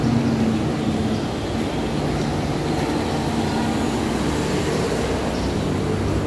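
A steady low engine hum with a few held tones, over general street noise.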